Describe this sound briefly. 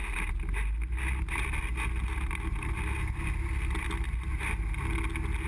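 ATV engine running under way on a rough dirt trail, heard from on board, with frequent short knocks and rattles of the machine over bumps.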